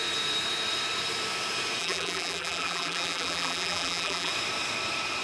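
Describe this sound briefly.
F-35B's F135 turbofan jet engine running steadily while the aircraft is parked, a high whine over a steady rush of jet noise.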